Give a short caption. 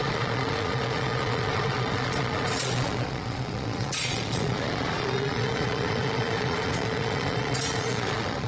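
A 10 HP American Machine Tool Turnmaster PHL 1500 engine lathe running with its chuck spinning: a steady mechanical hum with a whine that drops out and comes back a few times. Several short sharp clicks come over it.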